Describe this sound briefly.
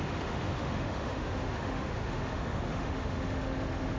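Diesel engines of 442 class locomotives, ALCO V12s, running close by with a heavy, steady throb.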